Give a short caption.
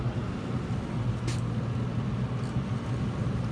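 Boat motor running steadily at trolling speed, a continuous low hum with water and wind noise, and a few faint sharp clicks.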